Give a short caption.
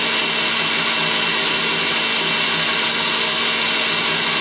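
Countertop blender running at full speed, blending strawberries, milk and yogurt into a smooth drink.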